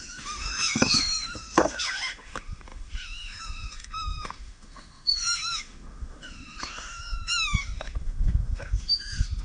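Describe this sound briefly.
A large flock of fish-eating birds calling without pause, many short, high cries that rise and fall and overlap. A few sharp knocks cut in.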